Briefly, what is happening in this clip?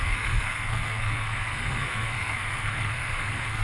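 Wind rushing over a GoPro HD camera and tyres rumbling on asphalt as a Scott Scale 10 mountain bike descends a narrow paved road at speed.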